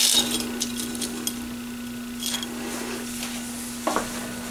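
A knife crunching through the crisp fried batter crust of a banana fritter on a china plate, the cut finishing about half a second in. After that only a steady low hum remains, with a few faint clicks and a light click near the end.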